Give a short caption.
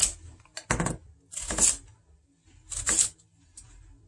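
Chef's knife chopping a white radish on a wooden cutting board, a run of sharp irregular strikes on the wood.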